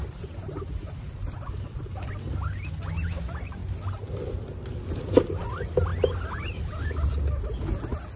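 A herd of guinea pigs eating fresh grass: steady munching and rustling in the straw, with many short rising squeaks scattered through it. A few sharp clicks about four and a half and five and a half seconds in are the loudest sounds. A low wind rumble runs underneath on the microphone.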